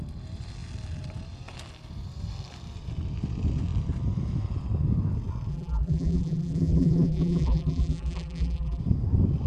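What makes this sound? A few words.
wind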